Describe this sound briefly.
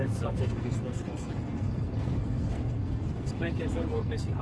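Car driving, heard from inside the cabin: a steady low rumble of engine and road noise, with voices talking in short bursts now and then.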